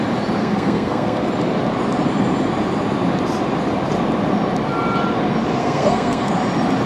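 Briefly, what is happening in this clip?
5-inch gauge model diesel locomotive running along the track, a steady engine-like drone.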